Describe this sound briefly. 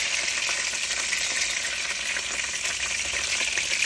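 Vegetable oil sizzling in a wok as cornstarch-coated chicken pieces fry over medium-high heat.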